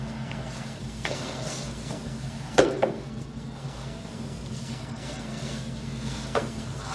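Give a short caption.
A wooden stirring stick scraping and knocking in a plastic cup of putty as it is dabbed onto fibreglass.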